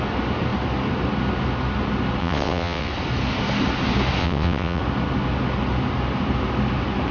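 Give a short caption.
Train running at its top speed of 120 km/h, heard from inside the passenger car: a steady rumble of wheels on rail with a low hum underneath.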